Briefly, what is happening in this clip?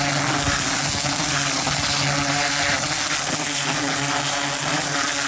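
Pressure washer running steadily: a motor hum under the loud hiss of the high-pressure water jet blasting into bare soil, tearing out weeds by the roots.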